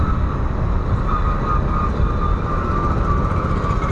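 Steady wind rumble on the microphone of a moving motorcycle, with the motorcycle's engine running underneath.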